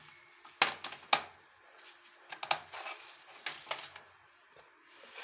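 Plastic cling film being handled and pressed over glasses, giving several sharp crackles and clicks and a soft rustling hiss near the end.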